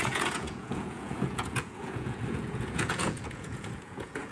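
A loaded canoe dragged across a concrete boat ramp, its hull scraping and grinding over the rough surface in uneven pulls.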